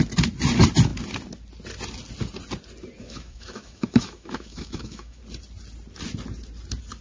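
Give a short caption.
Kittens crunching dry kibble from a styrofoam tray, with their paws rustling the newspaper underneath.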